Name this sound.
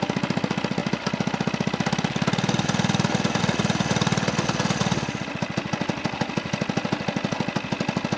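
motorcycle engine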